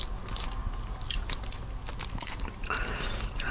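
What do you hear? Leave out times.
Cooked crayfish shells cracking and crackling as they are peeled apart by hand, mixed with chewing; a dense, irregular run of sharp crackles and clicks.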